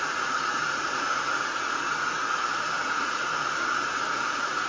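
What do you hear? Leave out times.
Steady, even background hiss with no distinct events; the ladling of the thick mix into the cups is not heard as separate sounds.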